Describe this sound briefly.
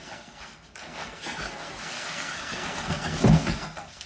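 Plastic wrapping rustling and cardboard rubbing as a heavy electric scooter is hauled up out of its shipping box.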